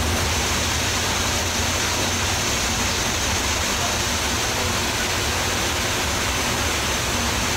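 Steady background hiss with a low hum underneath, even throughout, with no distinct sounds standing out.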